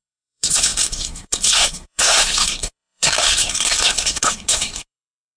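Crinkling of a clear plastic card sleeve or holder handled in gloved hands, in about five short crackly bursts.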